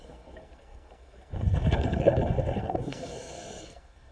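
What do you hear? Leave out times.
Scuba diver breathing through a regulator underwater.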